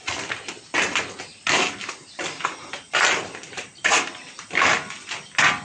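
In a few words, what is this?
footsteps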